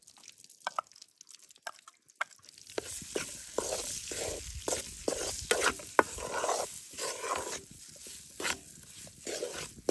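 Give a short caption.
Wooden spatula scraping and stirring halva in a metal pan, in quick repeated strokes.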